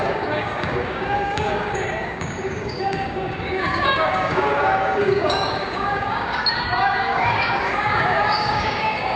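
A basketball dribbled on a hardwood gym floor, its bounces echoing in the hall, mixed with players and spectators calling out and a few brief high squeaks.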